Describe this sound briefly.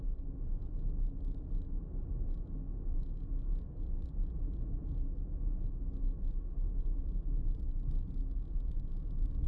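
Road noise inside a moving car.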